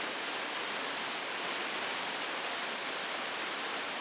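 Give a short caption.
Loud, steady rush of whitewater: a fast river with water pouring in jets from a wall onto rocks.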